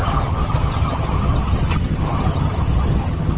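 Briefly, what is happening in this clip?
Steady high-pitched drone of insects in the summer woods.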